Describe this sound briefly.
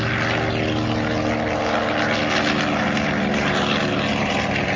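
Radial piston engine of a WWII US Navy bomber running loud with a propeller drone.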